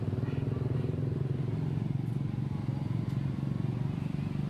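An engine running steadily, a low drone with a fast even pulse, nearer or louder through these seconds.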